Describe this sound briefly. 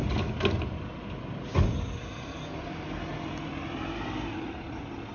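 Mack LR garbage truck's engine running steadily, its pitch rising and falling at times, with many sharp bangs and thumps of recycling carts being handled and dumped into the Curotto-Can front carry can.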